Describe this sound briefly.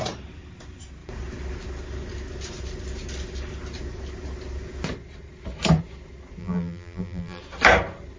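Kitchen handling sounds: scattered clicks and knocks as items on the counter are set down and moved, over a steady low hum.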